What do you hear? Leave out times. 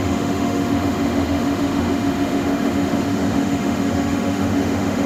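Teka front-loading washing machine spinning its drum at a steady speed with water still in the tub (a spinwash): a steady motor hum over a noisy wash.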